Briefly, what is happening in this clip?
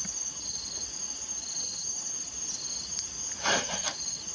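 Steady high-pitched insect chorus, crickets and the like.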